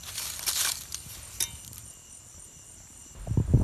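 Crickets trilling faintly and steadily, with brief rustles of leaves and undergrowth in the first second or two and a few low thuds near the end.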